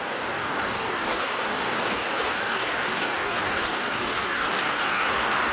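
Electric model train running on its metal track: a steady rolling whir of wheels and motor that grows slightly louder, with faint light clicks.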